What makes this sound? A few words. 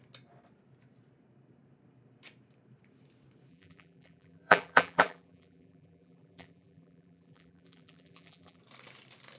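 foil wrapper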